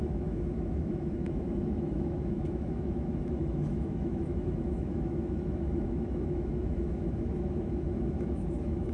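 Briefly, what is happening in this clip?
Jet airliner's engines and airframe heard from inside the passenger cabin while taxiing: a steady low rumble with a constant hum.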